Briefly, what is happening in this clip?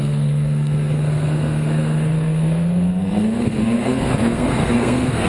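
BMW E28's engine under way as the car drives.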